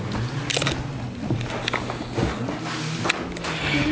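A small dog scrabbling and nosing at carpet as it chases a light spot, with a few scattered light knocks from its paws, over a low steady hum.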